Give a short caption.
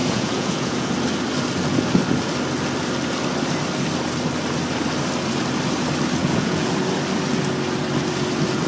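Steady rush and splash of river water along the hull of a moving felucca, with a faint, wavering hum underneath.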